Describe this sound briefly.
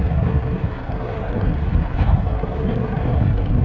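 Car driving on a paved road: engine and tyre noise.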